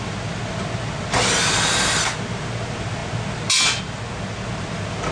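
Cordless drill-driver spinning in two spurts: one of about a second with a slightly rising whine, then a short blip about two seconds later. It is working the screws of a water heater's sheet-metal access panel.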